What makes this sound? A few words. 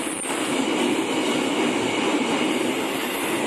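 freight train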